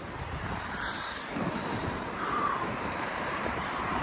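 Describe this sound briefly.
Cars passing on a wet road, their tyre hiss swelling and fading, over a steady rushing noise of wind and inline-skate wheels rolling on asphalt.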